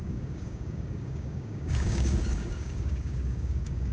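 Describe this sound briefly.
Airbus A330-300 cabin noise on landing: a steady low engine and airflow rumble.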